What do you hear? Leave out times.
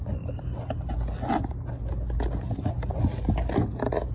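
Handling noise on a phone's microphone: scraping and rustling with scattered knocks as the phone is moved about against clothing.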